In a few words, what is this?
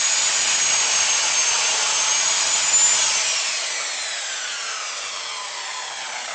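miter saw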